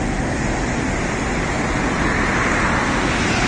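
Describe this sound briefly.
Steady road-traffic noise.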